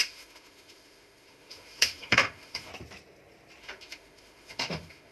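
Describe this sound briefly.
Handling noise: a few scattered sharp knocks and clicks as objects are picked up and set down on a tabletop.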